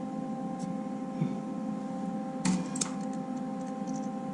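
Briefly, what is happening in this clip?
Stick welder humming steadily.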